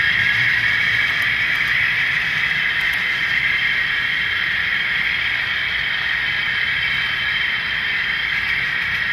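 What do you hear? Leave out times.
Model diesel locomotives and train running on the layout's track: a steady whirring hiss of the motors and wheels on the rails.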